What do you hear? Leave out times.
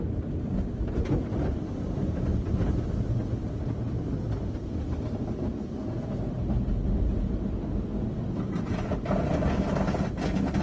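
Automatic car wash heard from inside the car's cabin: a steady low rumble of water spray and wash machinery on the body.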